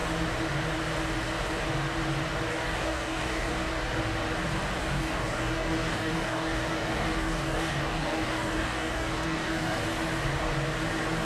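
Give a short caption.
Steady background hum and hiss of room tone, with one constant low tone running under it and no distinct events.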